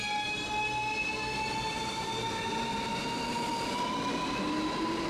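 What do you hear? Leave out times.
Electric train running with a continuous rumble.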